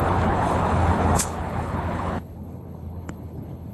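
A golf iron chipping a ball off grass: one sharp click of the clubface striking the ball about one and a half seconds in, over a steady low rumble. About a second later the sound drops much quieter, with one faint tick.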